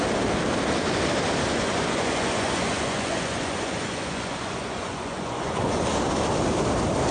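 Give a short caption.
Ocean surf breaking on a sandy beach, a steady rush of water that swells and ebbs in three long surges, with wind buffeting the microphone.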